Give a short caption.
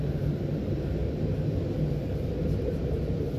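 Cabin of a moving fourth-generation S-train electric multiple unit: a steady running rumble from wheels and track.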